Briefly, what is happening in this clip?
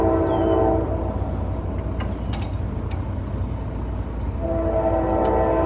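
Approaching CSX diesel freight locomotive sounding its multi-note air horn in two long blasts.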